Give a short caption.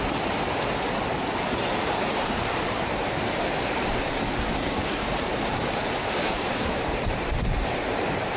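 Steady rushing noise of wind on the microphone.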